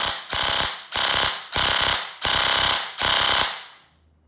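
Bare V2 gel blaster gearbox with a DSG (dual sector gear) and a one-piece cylinder, out of the blaster and test-fired on full auto: about seven short bursts of rapid mechanical cycling, each under half a second, stopping about three and a half seconds in.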